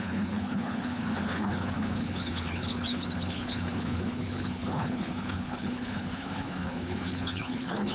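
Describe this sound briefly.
Heavy diesel engine of a Caterpillar tracked excavator running steadily as it digs.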